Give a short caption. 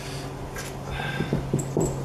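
Scattered metallic clinks and clicks of hand tools and small bolts being handled while crankcase bolts are taken out of a Yamaha YZ125 two-stroke engine, about a dozen irregular strikes, some with a brief high ring. A faint steady low hum runs underneath.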